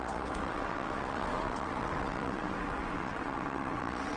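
Steady road traffic noise, an even rushing hum with no breaks.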